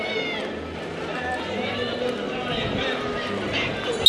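Crowd and skaters' voices in a gymnasium, many people talking and calling out at once.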